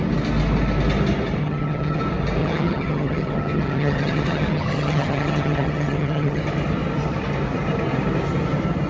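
Railway locomotive turntable rotating under power, giving a steady low mechanical hum and rumble from its drive.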